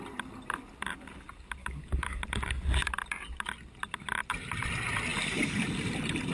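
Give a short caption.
Scuba diver breathing through a regulator underwater: hissing inhalations alternating with gurgling rushes of exhaled bubbles.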